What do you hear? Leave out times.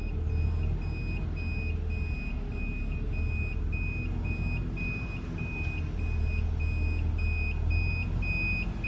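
Mercedes-Benz Actros SLT heavy-haul truck with a Goldhofer low-loader reversing.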